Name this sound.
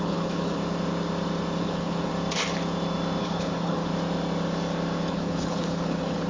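air chisel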